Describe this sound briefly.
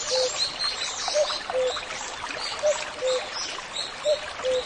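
Nature ambience of a flowing stream with birds: a steady water rush with high chirps throughout.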